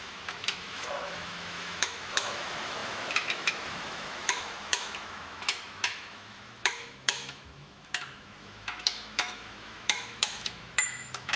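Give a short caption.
Torque wrench and socket on the cylinder head bolts of a Toyota 3S-FE engine, tightening them to 49 N·m: a long run of sharp, irregular metallic clicks as the wrench ratchets and the socket is moved from bolt to bolt.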